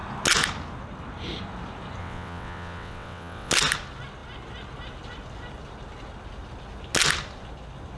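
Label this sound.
airsoft pistol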